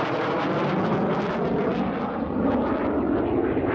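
Dassault Mirage III-DS jet flying overhead, its SNECMA Atar turbojet making a loud, steady jet noise.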